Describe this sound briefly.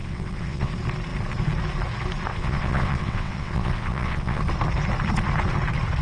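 Steady low rumble of an e-mountain bike riding over a gravel track: tyres crunching on stones and the frame rattling, with wind on the camera microphone.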